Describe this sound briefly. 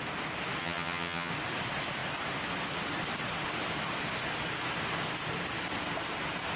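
Heavy storm downpour: a steady, dense patter of rain drops on leaves and a concrete ledge.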